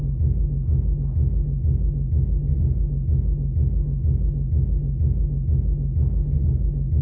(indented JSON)
{
  "title": "bonn, frongasse, theaterimballsaal, bühnenmusik killer loop - bonn, frongasse, theaterimballsaal, puls und lachen",
  "description": "soundmap nrw - social ambiences - sound in public spaces - in & outdoor nearfield recordings",
  "latitude": "50.73",
  "longitude": "7.07",
  "altitude": "68",
  "timezone": "GMT+1"
}